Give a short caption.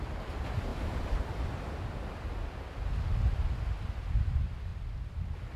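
Surf washing up on the beach and drawing back in long swells, with wind buffeting the microphone as a low rumble throughout.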